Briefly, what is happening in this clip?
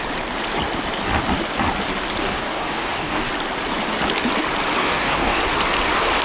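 Flowing river water, a steady rushing noise.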